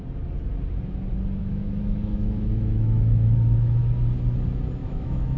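2006 Subaru Forester's EJ25 flat-four engine pulling under load, heard from inside the cabin over road noise; the engine note strengthens about one and a half seconds in and eases off near the end. With the new ignition coil pack it runs without the old misfiring, only an occasional misfire left.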